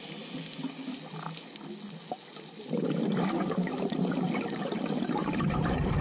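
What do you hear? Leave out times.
Scuba diver's exhaled regulator bubbles, recorded underwater.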